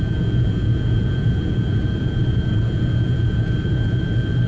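Turboprop airliner engine running with its propeller turning, heard inside the cabin: a steady low drone with a thin, steady high whine above it.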